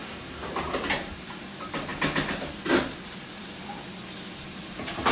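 Cookware clattering and scraping at the stove as food is stirred in a frying pan, with a steady sizzle of frying underneath. Several short knocks and scrapes; the loudest comes near the end.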